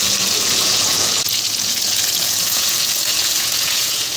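Pieces of rohu fish frying in hot oil in a steel kadhai: a steady sizzle with fine crackles, thinning a little after about a second and a half.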